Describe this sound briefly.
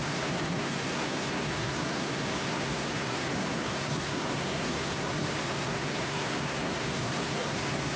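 Small waterfall in full rainy-season flow, water pouring over rocks into a pool: a steady rushing hiss that does not change.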